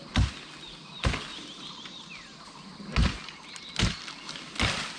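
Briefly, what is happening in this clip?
A long hand blade chopping into leafy stems.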